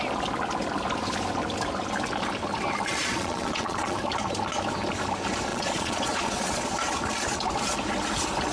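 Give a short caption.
Chicken curry boiling hard in a large iron wok, a steady dense bubbling, with a few sharp clinks of a steel ladle as curry is scooped and poured into a metal bowl.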